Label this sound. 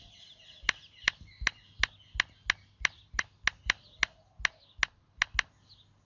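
phone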